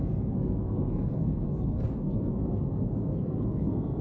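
Steady road and engine rumble heard from inside a moving vehicle's cabin.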